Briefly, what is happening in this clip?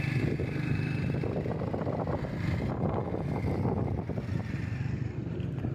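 Motorcycle engine running at a steady pace while riding, a low even hum mixed with wind and road noise.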